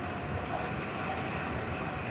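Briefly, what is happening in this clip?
Steady low background noise, an even rumble and hiss with a faint steady hum, with no distinct events.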